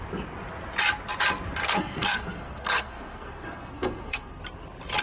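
Steel mason's trowel scraping and tapping mortar onto the back of a veneer stone: a run of short, sharp scrapes at an irregular pace, over a steady low rumble.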